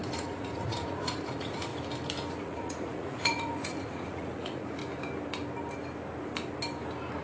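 Metal spoon clinking and scraping against a glass bowl while stirring yeast: faint, irregular clinks over a steady low hum, with one louder ringing clink about three and a half seconds in.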